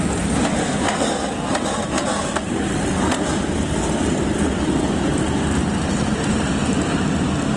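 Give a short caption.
A pack of BriSCA F1 stock cars racing, their V8 engines running loud and continuous.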